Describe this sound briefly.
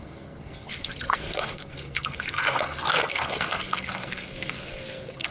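Irregular splashing and trickling of water from a fishing keepnet as it is worked at the river's edge to release the catch.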